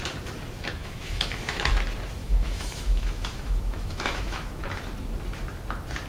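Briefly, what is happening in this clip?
A sheet of origami paper being handled and folded: irregular crinkles, rustles and small sharp clicks as it is bent and pressed into creases.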